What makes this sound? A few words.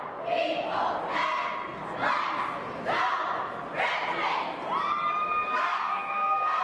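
cheerleaders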